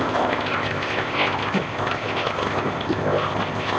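Small waves lapping and sloshing in shallow seawater close to the microphone, with faint splashy crackle.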